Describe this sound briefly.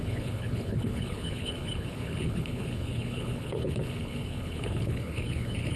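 Small fishing boat on calm water, with a steady low background.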